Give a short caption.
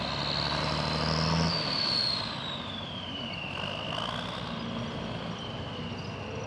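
REO M35A2 2½-ton truck's turbocharged multifuel six-cylinder engine running under load as the truck drives and tows.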